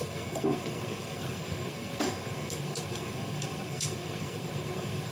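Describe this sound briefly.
A few scattered, sharp clicks and taps of small parts and hardware being handled while assembling a scale RC crawler chassis.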